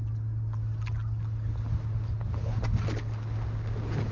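Steady low engine drone of a passing boat, with scattered light clicks and knocks over it.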